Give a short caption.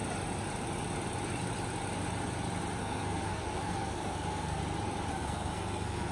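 Tractor-mounted forestry mulcher working: the engine runs steadily under load, with a constant whine above the engine noise.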